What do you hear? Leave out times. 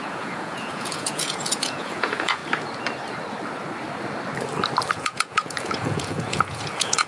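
Wood fire crackling and popping in a fire pit, with a steady hiss underneath.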